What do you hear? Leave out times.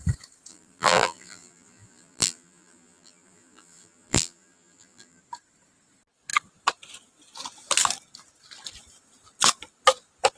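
Scattered sharp clicks and knocks of dry bamboo sticks being handled and set down on bare ground, with light rustling.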